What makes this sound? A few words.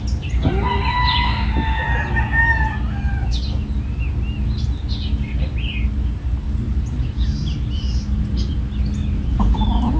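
rooster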